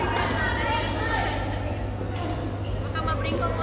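Background chatter of players echoing in a large indoor sports hall over a steady low hum, with a couple of sharp racket-on-shuttlecock hits, one just after the start and one about halfway through.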